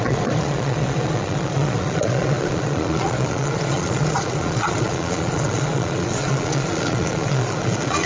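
Spatula stirring vegetables in a nonstick frying pan, with a few light clicks against the pan over a steady low hum.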